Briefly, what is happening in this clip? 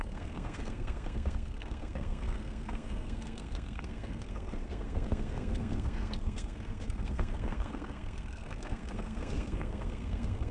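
Mountain bike riding noise from a rider-mounted camera: steady wind rumble on the microphone over tyres running on dry dirt and the bike's rattles and clicks.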